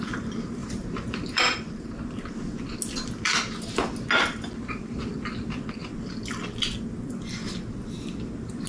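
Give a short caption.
Someone eating with chopsticks: scattered light clicks and clinks of chopsticks against ceramic bowls and plates, with chewing in between, over a faint steady room hum. A few clinks stand out louder than the rest.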